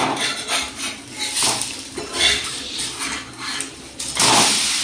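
Metal spatula scraping and prying under a chakuli pitha (rice-batter crepe) on a hot flat griddle, in several short scrapes. About four seconds in the crepe is flipped and a loud burst of sizzling follows, tapering off.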